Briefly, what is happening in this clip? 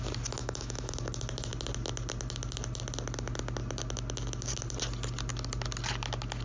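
Fingernails tapping and scratching on a small plastic Mod Podge bottle and its white cap.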